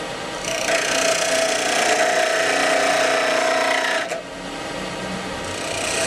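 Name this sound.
wood lathe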